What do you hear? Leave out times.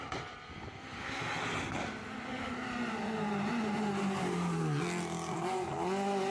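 Renault Clio R3 rally car's four-cylinder engine at high revs, approaching from far off and passing close by.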